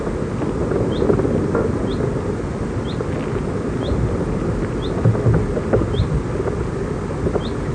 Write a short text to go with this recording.
A hydrophone in a small water filled hollow in the trunk of a small tree between two branches. You can hear the movement of the branches as they sway in a light breeze.